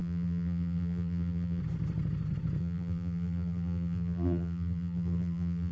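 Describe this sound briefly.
Harley-Davidson Street Rod's V-twin engine running steadily under way.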